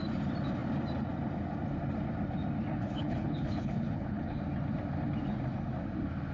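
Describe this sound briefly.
Heavy diesel construction machine running steadily under work.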